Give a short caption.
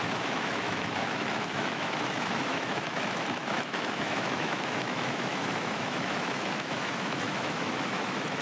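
Torrential cloudburst rain falling in a steady, even hiss.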